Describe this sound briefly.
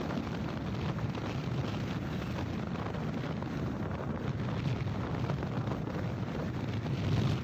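Steady wind noise on the microphone of a moving vehicle.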